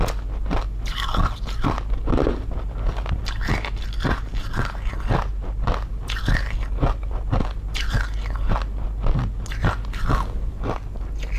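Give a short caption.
A person biting and chewing hollow ice.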